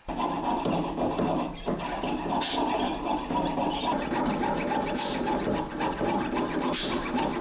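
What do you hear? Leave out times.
A jeweller's piercing saw cutting thin metal sheet against a wooden bench pin.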